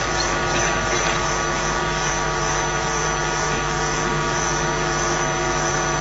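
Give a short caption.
Steady electrical mains hum from an open microphone or sound-system feed, several fixed tones held level.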